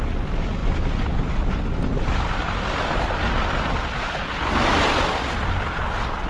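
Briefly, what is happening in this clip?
Steady outdoor rushing noise with a low hum, as recorded by a trail camera's microphone.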